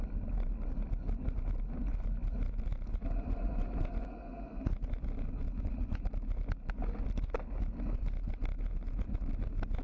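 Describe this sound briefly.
Bicycle riding over rough ground, heard through an action camera: steady wind rumble on the microphone with constant rattling and knocking from the bike and camera mount.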